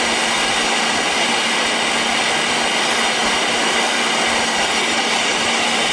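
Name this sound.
gas torch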